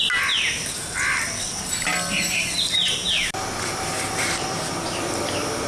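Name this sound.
pouring water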